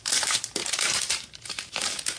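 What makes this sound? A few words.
plastic wrapper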